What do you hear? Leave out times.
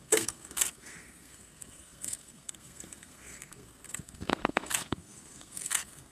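Footsteps and boot strikes on a paved parade ground: scattered sharp knocks.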